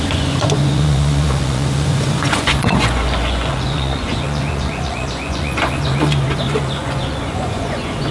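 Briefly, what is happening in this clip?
1/4-inch-drive ratchet with an 8 mm socket clicking in short runs as the scooter's intake manifold bolts are tightened. Metal tools clink and knock against the engine parts, with a few sharp knocks.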